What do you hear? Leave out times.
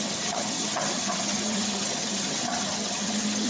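Food sizzling in a frying pan while a wooden spatula stirs it, with occasional sharp taps of the spatula against the pan.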